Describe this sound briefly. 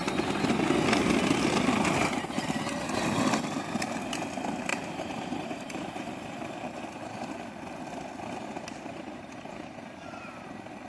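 12-volt Power Wheels Stinger XS ride-on buggy driving off: the whir of its electric drive motors and gearboxes with its wheels rolling on asphalt, fading steadily as it pulls away.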